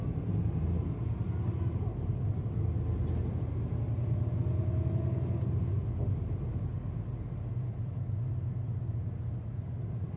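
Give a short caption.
Cummins ISL9 inline-six diesel of a 2010 NABI 40-SFW transit bus heard from inside the bus while under way, with its engine cooling fans running.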